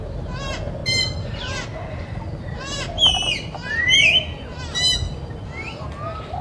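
Several birds calling: repeated short arching calls, with the loudest calls, one of them a long rising call, from about three to four and a half seconds in.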